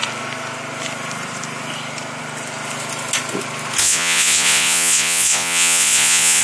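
Generator and water pump running with a steady hum. About four seconds in, water starts spraying from a hand-held shower head, with a hiss and several sharp knocks.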